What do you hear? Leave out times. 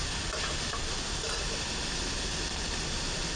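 Diced bacon sizzling as it fries and browns in a metal pot on a portable gas stove, with a metal spoon clicking and scraping irregularly against the pot as it is stirred.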